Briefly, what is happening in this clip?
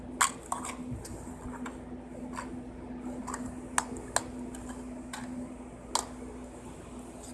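Plastic DVD case being handled and opened: a few sharp clicks and taps, over a steady low hum.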